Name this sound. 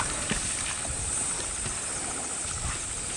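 insect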